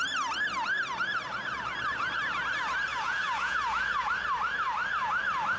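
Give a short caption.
Scania fire engines' sirens.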